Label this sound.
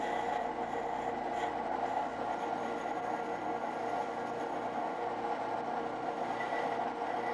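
wood lathe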